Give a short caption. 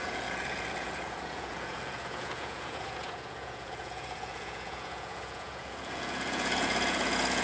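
Engine of a vintage earthmoving machine running steadily.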